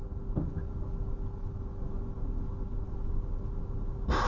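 Class 628 diesel railcar heard from its cab on the move: a steady low rumble of engine and wheels with a constant engine tone. Near the end a sudden loud hissing noise cuts in.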